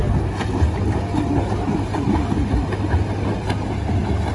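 Water splashing as a learner swimmer kicks her legs in a pool, with one sharp splash right at the start, over a steady low rumble.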